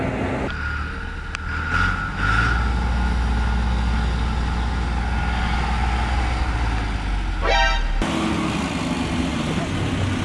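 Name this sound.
tractor engine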